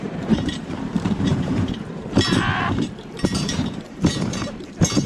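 Wooden dog sled running over packed snow behind a husky team: the runners hiss and rumble, and the frame and chain rattle and knock sharply over bumps, with a short squeal near the middle.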